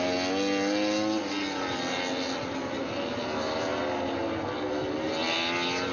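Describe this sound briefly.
MotoGP race motorcycles accelerating along the circuit. Each engine's pitch climbs through a gear and drops sharply at every upshift, and the sounds of several bikes overlap.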